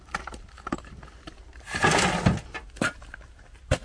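Hand hammer tapping on broken rock, a few sharp clinks, and a steel shovel scraping into a pile of loose stone in one longer gritty scrape about two seconds in, the loudest sound.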